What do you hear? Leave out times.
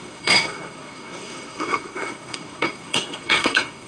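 Chopsticks and a porcelain spoon clinking against ceramic dishes.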